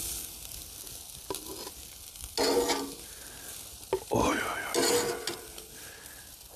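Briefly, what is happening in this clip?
Steaks sizzling on a small charcoal grill, with metal tongs clicking and clinking against the grill grate as the meat is lifted off, in many short bursts.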